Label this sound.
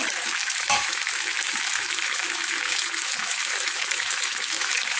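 curry pan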